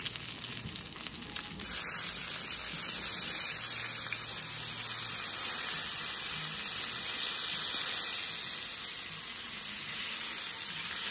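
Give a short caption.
A freshly served oven-roasted tomahawk steak sizzling steadily as its fat and juices bubble on the plate.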